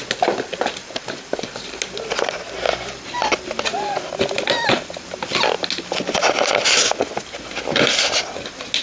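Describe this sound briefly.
Siberian husky puppy biting and tugging at a plastic bag: irregular crinkling, crunching and ripping of the plastic, with chewing.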